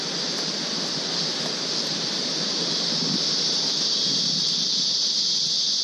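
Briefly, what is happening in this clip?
Steady, high-pitched drone of forest insects, the cicada-like chorus of a tropical forest.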